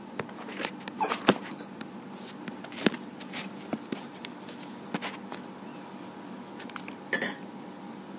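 Scattered light clicks and rustles of a smartphone being handled and set in place, close to its microphone, over a faint room hum. The loudest click comes near the end.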